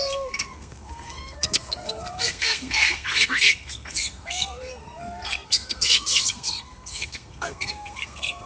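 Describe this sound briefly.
A troop of wild macaques making many short, overlapping squeaks and coos, each call rising and falling in pitch, with short noisy bursts mixed in.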